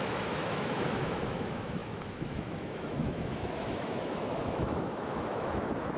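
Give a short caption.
Small ocean waves breaking and washing up a sandy beach, a continuous surf that swells and eases with each wave, with wind buffeting the microphone.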